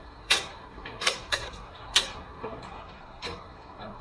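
Hands fitting the metal and plastic parts of an aftermarket frunk opener under a car's front hood: an irregular string of sharp clicks and clacks, the loudest about half a second, one and a quarter seconds and two seconds in.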